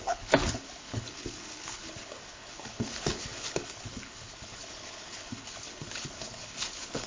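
Labrador puppies scrambling about on the whelping-box pad: irregular light taps and scratches of small paws and claws, with a brief squeak about half a second in.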